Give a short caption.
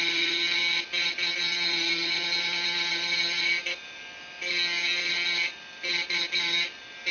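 Diamond-tipped rotary engraving handpiece grinding into a drinking glass, a steady high-pitched whine.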